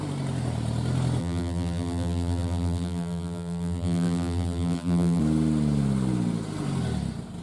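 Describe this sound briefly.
Old 4x4 dump truck's engine revving up and down as the truck pulls along a muddy track.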